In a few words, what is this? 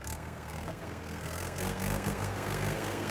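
tractor engine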